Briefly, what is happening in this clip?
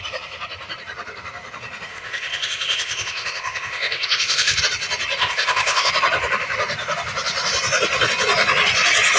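LNER A4 Pacific steam locomotive's three-cylinder exhaust chuffing in rapid beats as it approaches.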